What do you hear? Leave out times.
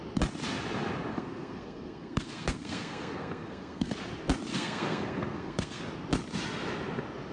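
Aerial firework shells bursting overhead in quick succession.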